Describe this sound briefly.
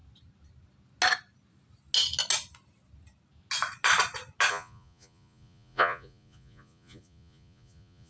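Irregular sharp clinks and taps of a glass plate and boiled vegetables against a food chopper's bowl as boiled green chilies and shallots are tipped in, about two dozen separate knocks with pauses between.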